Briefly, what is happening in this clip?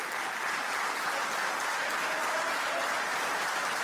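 Audience applauding steadily: dense, even clapping.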